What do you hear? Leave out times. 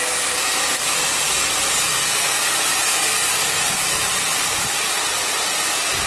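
Handheld hair dryer blowing steadily while hair is combed and dried.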